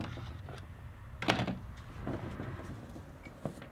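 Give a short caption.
DeWalt track saw cutting through a sheet of plywood along its guide rail.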